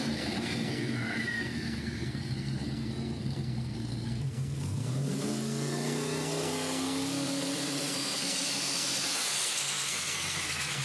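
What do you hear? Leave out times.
Freshly built 408 cubic-inch stroker V8 with a bed-mounted 88 mm turbocharger, in a Chevrolet Colorado, idling and being revved several times. The revs sweep up and fall back, and a high turbo whistle rises and falls away with them.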